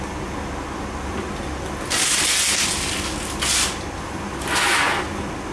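Handling noise while piping a whipped-cream rosette onto a cake: three short rustling scrapes, the first and longest a little over one and a half seconds in, then two more about a second apart, from the piping bag and the turned cake stand.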